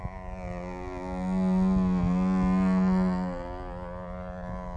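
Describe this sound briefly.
Small glow-fuel model engine of a control-line stunt plane running steadily in flight.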